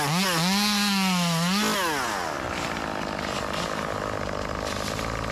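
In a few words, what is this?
chainsaw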